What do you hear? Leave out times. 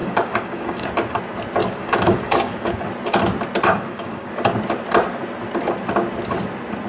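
Irregular metallic clicks, clinks and scrapes of hand work inside a microwave oven's sheet-metal base as a replacement transformer is fitted.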